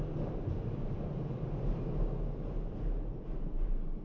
Trains inside the tunnel next to Prague main station